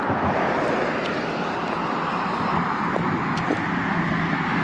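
Steady roar of road traffic, even in loudness throughout, with a few faint ticks.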